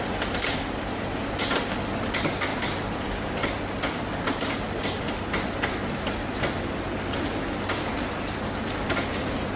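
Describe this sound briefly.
Rain falling, with single drops striking as sharp, irregular ticks over a steady hiss.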